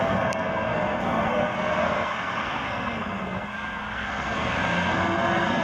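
Western Star 6900XD heavy truck's CAT C15 diesel engine pulling away and driving. Its pitch sinks near the middle and climbs again as it accelerates.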